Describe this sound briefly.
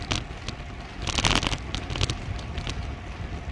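Wind buffeting and road rumble on the microphone of an action camera riding on a bicycle during a road climb. Frequent crackling knocks come from road vibration.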